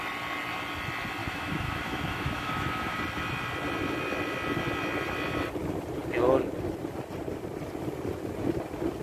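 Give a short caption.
Window-type air conditioner running, its compressor and fan giving a steady hum with a high whine.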